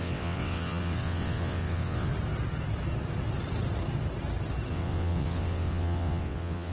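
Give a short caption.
Steady noise of a parked jet airliner at the gate, heard from the jet bridge: a deep rumble with a high, constant whine.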